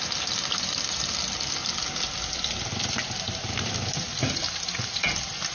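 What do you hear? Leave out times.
Bacon frying in a pan.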